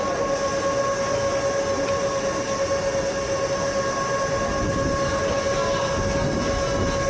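Steady whine from a powered-up, parked KuMoYa 145 electric service car's onboard equipment, a few even tones held without change, over a bed of yard noise that grows into a low rumble about four and a half seconds in.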